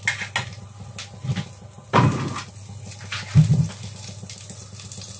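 Liquid pouring from a bottle into a pan of sauce, followed by scattered light knocks and two louder ones, about two and three seconds in, as the bottle and a wooden spoon are handled against the pan.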